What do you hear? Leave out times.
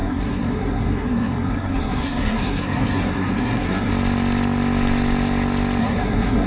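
Yamaha Cygnus scooter's single-cylinder engine pulling away from a standstill.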